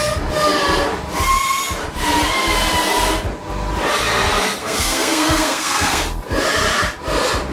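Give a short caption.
Small handheld belt file sander grinding surface rust off the thin sheet steel of a VW Beetle decklid.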